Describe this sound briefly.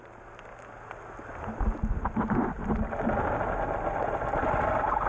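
Muffled water sloshing and rushing against a GoPro in its waterproof housing underwater.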